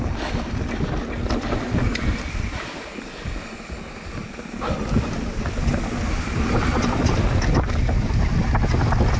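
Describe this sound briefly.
Mountain bike riding down a dirt forest trail: wind rushing over the camera microphone, with tyres and frame rattling and clicking over the bumps.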